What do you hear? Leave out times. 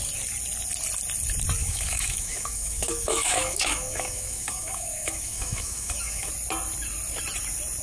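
Water poured from a metal bowl onto potting soil in a woven plastic grow bag, soaking the mix: soft splashing and trickling.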